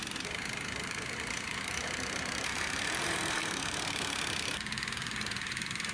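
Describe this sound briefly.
Pull-back motor of a die-cast toy Chevrolet Camaro whirring as the car is pushed along a wooden floor, its gears giving a fast, steady ratcheting buzz, with a few sharper clicks now and then.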